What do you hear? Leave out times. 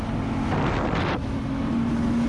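Outboard engine of a fibreglass centre console boat running at planing speed through chop.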